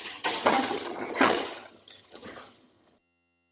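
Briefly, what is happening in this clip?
Rummaging in a plastic freezer drawer.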